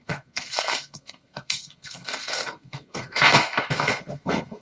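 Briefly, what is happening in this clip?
Hands unboxing a sealed box of hockey cards: a paper insert sheet rustling and cardboard and card packs sliding, tapping and clacking as the packs are lifted out.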